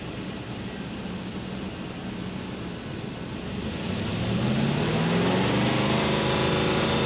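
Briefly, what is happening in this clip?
Lexus GX470's 4.7-litre V8 through its stock exhaust, held at raised revs.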